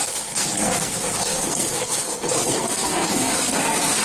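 Dried hazelnuts in their husks crunching and rustling inside a woven plastic sack as they are trodden underfoot: an irregular, steady run of dry crackles. The treading breaks the dried husks off the nuts.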